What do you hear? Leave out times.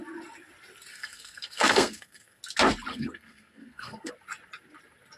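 Water splashing in a handful of short, separate bursts, with quiet gaps between them.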